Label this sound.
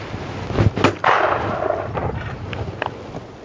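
shotgun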